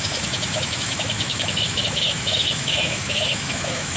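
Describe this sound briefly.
Frogs calling in quick repeated pulses, over a steady high-pitched insect drone.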